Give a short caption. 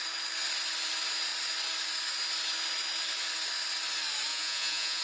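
A few light handling knocks and clicks.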